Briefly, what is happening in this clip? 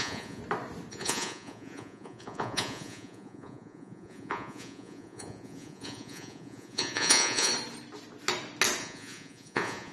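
Steel tools and small metal parts clinking and knocking as they are handled and set down while an espresso machine's lever assembly is put back together: a dozen separate sharp taps.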